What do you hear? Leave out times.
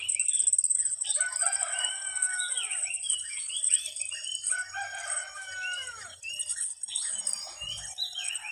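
Roosters crowing amid many small birds chirping, over a steady high-pitched buzz.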